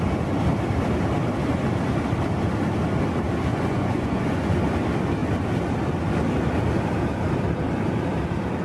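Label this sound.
river rapids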